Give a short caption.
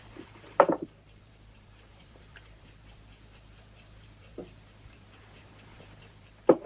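Clock ticking rapidly and evenly in a quiet bedroom, with a few soft knocks and rustles from a glass and a small box being handled.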